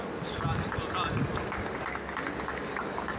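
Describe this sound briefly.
Football match sound on the pitch: short shouts and calls from players and coaches, with a few short knocks over a steady outdoor background.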